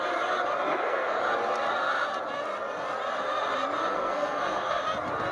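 A large flock of brown hens clucking and chattering all at once, a dense, steady chorus.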